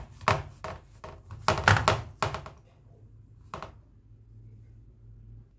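Dull thuds and taps of hands pressing and patting semolina dough into an aluminium baking tray, about seven in the first four seconds, then quiet but for a faint low hum.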